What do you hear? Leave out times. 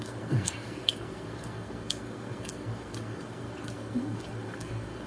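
Chewing and biting into Tostitos tortilla-chip nachos, with scattered sharp crunches.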